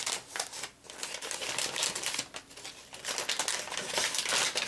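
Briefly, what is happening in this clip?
Brown paper bag rustling and aluminium foil crinkling as a foil-wrapped sub sandwich is pulled out of the bag and unwrapped, in loud bursts of crinkling with short pauses between.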